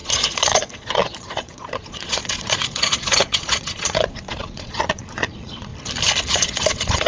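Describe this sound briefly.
A dog eating dry kibble from a stainless steel bowl: steady, irregular crunching and clicking as the pieces are chewed and knocked about in the metal bowl, with a few low thumps now and then.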